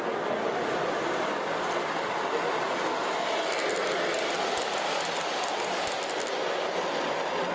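O gauge model Amtrak Acela Express train rolling along three-rail track, its wheels making a steady rumble, with light clicking in the middle.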